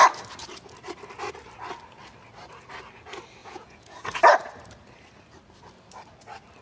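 Cane Corso dogs: a female gives two loud, short warning barks at a male, about four seconds apart, with panting in between. She is warning off the male, who is after her while she is in heat.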